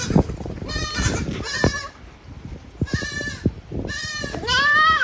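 Several goats bleating in turn, a string of quavering calls about half a second each, some overlapping.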